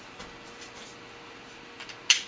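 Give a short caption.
Light metal-and-polymer clicks from a Glock 17 cutaway pistol being handled and its slide worked by hand.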